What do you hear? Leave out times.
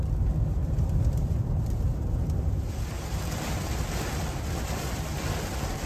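Steady road and engine rumble heard from inside a pickup truck's cabin at highway speed.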